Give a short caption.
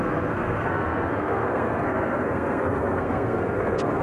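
Boeing 707-123's four Pratt & Whitney JT3C turbojets running as the airliner rolls away down the runway: a loud, steady jet roar.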